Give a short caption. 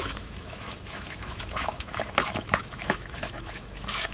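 A metal spoon clinking and scraping against a stainless steel bowl as raw ground pork stuffing is mixed.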